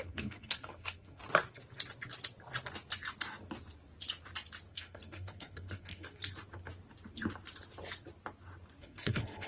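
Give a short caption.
A person chewing and biting tangsuyuk, battered fried pork in sweet-and-sour sauce, close to the microphone: a dense, irregular run of short, crisp mouth sounds with no pause.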